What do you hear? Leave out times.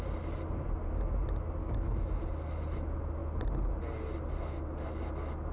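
Road and engine noise heard inside a car's cabin while driving.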